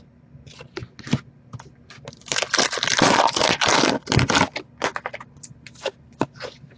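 Trading cards being handled and flipped by hand, making short scattered clicks and slides. In the middle there is a denser stretch of about two seconds of crinkling and tearing, with more clicks after it.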